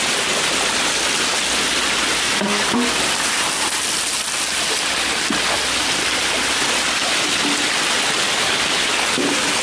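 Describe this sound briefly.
Steady rush and splash of water in a tank crowded with hybrid magur catfish fingerlings, churned by the feeding fish and by water spraying in from a pipe.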